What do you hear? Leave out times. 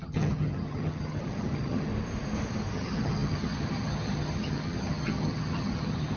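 Electric commuter train standing at a stop with a low steady hum.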